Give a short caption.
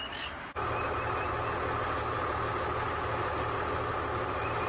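Diesel engine of a Sterling flatbed truck idling steadily.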